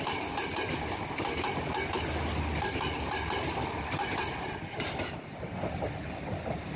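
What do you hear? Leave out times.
WDG4D diesel-electric locomotive approaching with a low engine rumble.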